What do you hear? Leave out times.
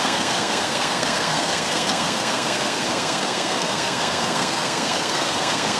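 Fast-flowing river rapids rushing steadily over rocks.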